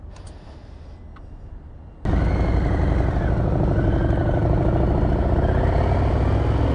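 Harley-Davidson Heritage Classic's V-twin engine idling as a low rumble, then from about two seconds in much louder as the motorcycle rides away under throttle, its pitch rising and falling, with wind noise.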